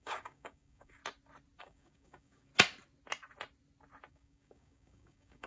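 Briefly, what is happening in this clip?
Small metal cam lock fittings for flat-pack furniture clinking as they are picked from the hardware and set into the pre-drilled holes of particle board panels.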